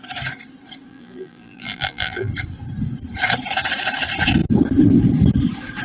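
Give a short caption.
Blue tit scratching and rustling in moss and animal hair inside a wooden nestbox as it enters and works the nest cup, in several separate bursts of scraping.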